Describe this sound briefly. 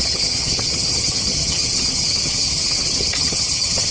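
Cicadas singing in a dense chorus: a steady, high-pitched shrill buzz that grows slowly louder, with a few faint clicks from footsteps.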